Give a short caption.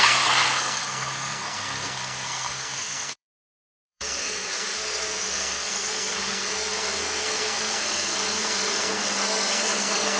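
HO scale model double-stack intermodal freight train running fast past the microphone, its wheels clattering in a steady rhythm on the track.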